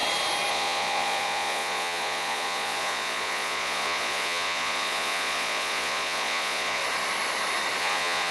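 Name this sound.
router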